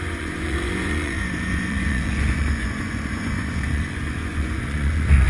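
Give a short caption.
Dual-sport motorcycle engine running under way on a dirt trail, heard from the bike itself, its pitch climbing and settling several times with throttle and gear changes.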